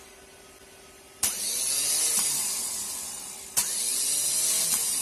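Hyundai i10 starter motor, fitted with a new solenoid, run on a car battery on the bench: a sharp click as it is switched in about a second in, then the motor spinning up and running steadily, with a second click about two seconds later as it runs on. It now turns at full speed; the slow rotation caused by the old burnt, rusted solenoid is cured.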